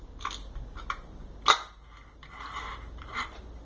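Metal shaft and plastic housing of a Brastemp washing-machine transmission clicking and clacking as they are fitted together by hand: a string of sharp clicks, the loudest about one and a half seconds in, with a short scrape near the middle.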